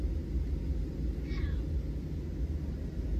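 Steady low rumble inside the cabin of a Boeing 737-800 rolling along the ground after landing.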